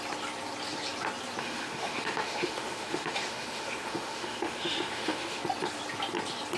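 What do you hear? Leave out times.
Hot soldering-iron tip melting and scraping down a plastic edge of a tackle box lid.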